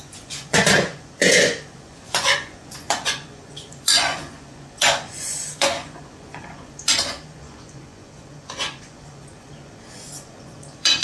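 Dishes and kitchen utensils clinking and clattering: about a dozen separate short knocks, the loudest pair about one and a half seconds in and another near the end.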